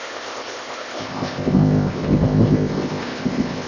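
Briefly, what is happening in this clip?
Heavy rain falling steadily, with two rolls of thunder.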